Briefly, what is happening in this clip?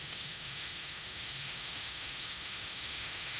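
Masala-coated taad fish pieces sizzling steadily in hot oil on a tawa, with a steel spatula scraping and clicking against the pan now and then as the pieces are turned.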